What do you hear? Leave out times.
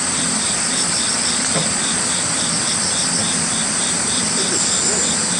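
Insects calling in grass.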